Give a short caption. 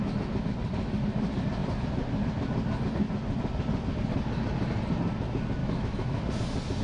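Mangala Lakshadweep Express passenger train running at speed, about 65 to 70 km/h: a steady rumble with the clickety-clack of the coach wheels over the rails.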